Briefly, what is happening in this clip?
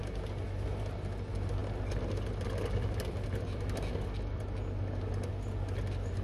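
Car engine running with a steady low hum, heard from inside the cabin.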